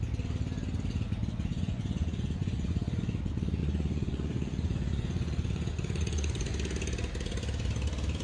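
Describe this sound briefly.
An engine idling steadily: a constant low, pulsing drone.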